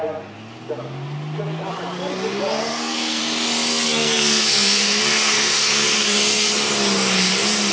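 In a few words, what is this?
tractor engine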